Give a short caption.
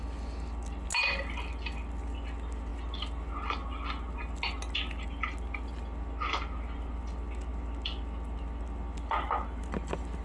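Close-up eating sounds of crispy fried chicken: scattered crunches and wet mouth clicks from biting and chewing, over a steady low hum.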